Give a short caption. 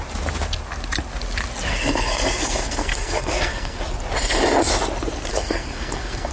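People chewing hamburger steak with forks and knives clicking and scraping on a cast-iron cauldron-lid griddle.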